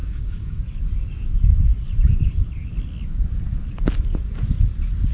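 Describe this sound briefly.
Crickets or similar insects trilling in one steady high-pitched drone over a low rumble.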